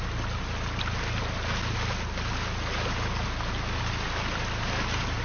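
A small sailing yacht's inboard engine runs at a steady hum while the boat motors through swirling water. Water rushes past the hull and wind hisses on the microphone.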